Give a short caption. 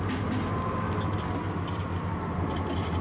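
Slow-moving freight train of tank cars hauled by an Angelina & Neches River Railroad diesel locomotive: a steady low engine hum.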